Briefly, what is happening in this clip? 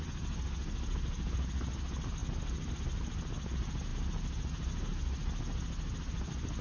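Robinson light helicopter's engine and rotor running steadily: a loud, unbroken drone with a constant high hiss over it.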